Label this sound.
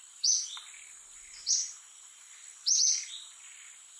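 bird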